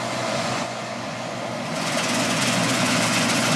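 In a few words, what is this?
combine harvester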